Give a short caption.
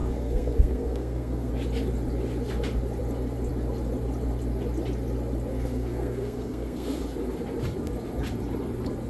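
Steady water and air bubbling from aquarium filtration.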